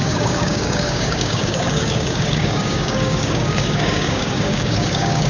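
Steady trickle of running water with a low hum beneath it.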